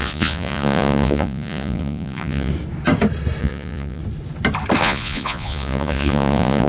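Clicks and knocks of fishing gear being handled aboard a kayak, over a low steady rumble of wind and water against the hull.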